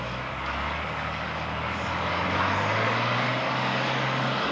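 Diesel engine of a three-axle livestock lorry pulling across the yard, getting louder as it comes past, its note rising a little and dropping back about three-quarters of the way through.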